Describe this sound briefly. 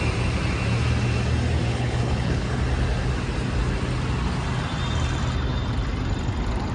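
Steady low rumble of road traffic and vehicle engines, with no single distinct event standing out.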